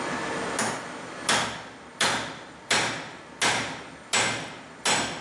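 Bench vise handle being spun to move the jaw, its sliding handle bar clanking at the end of each stroke: seven sharp clanks about 0.7 s apart, each trailing off briefly.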